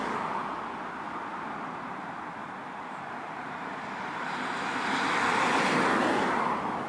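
Passing vehicle noise: a steady rushing that swells to its loudest about five and a half seconds in, then eases off.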